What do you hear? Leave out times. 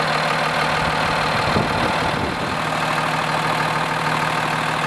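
Freightliner M2 hauler truck's diesel engine running steadily, its engine note shifting a few times.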